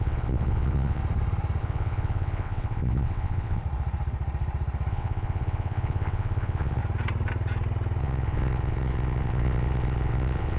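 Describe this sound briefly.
Motorcycle engine running steadily as it rides over a rough, potholed road.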